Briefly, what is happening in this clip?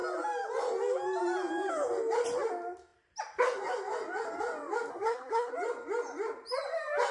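Several wolfdogs howling together, overlapping wavering howls in a chorus.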